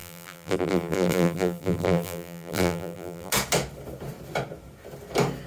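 Handling noise: irregular knocks, clicks and rubbing, about half a dozen sharp ones, as a hand-held camera is moved about and bumped.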